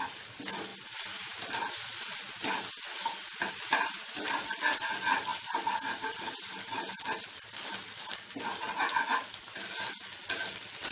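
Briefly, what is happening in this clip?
Egg sizzling in hot oil in a non-stick frying pan while a spatula repeatedly scrapes and chops it into pieces, frying it through.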